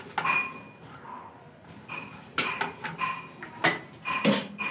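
Handling of hand tools and wire: several short clicks and light metallic clinks, spaced a second or so apart, some with a brief ring.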